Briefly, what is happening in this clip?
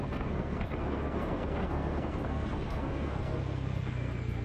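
Bajaj Dominar 400's single-cylinder engine running at a steady cruising pitch while the motorcycle is ridden along the road, with wind noise on the microphone.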